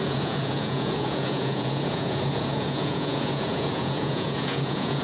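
Transport aircraft's engines running steadily on the ground: a constant loud rush with a steady low hum underneath.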